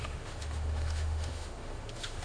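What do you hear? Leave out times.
A person chewing fresh leafy greens close to the microphone: irregular crisp crunches and wet mouth clicks.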